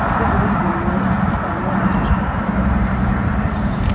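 InterCity 125 High Speed Train heard at a distance: a steady rumble of diesel power car and wheels on rail, easing slightly toward the end.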